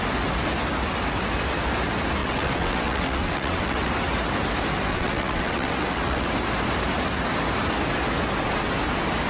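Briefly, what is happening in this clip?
Steady rush of a flooded stream, fast turbulent floodwater from heavy rain running bank-full through its channel.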